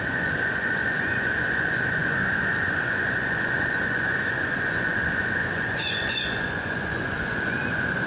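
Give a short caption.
Frogs calling in a steady, unbroken high trill.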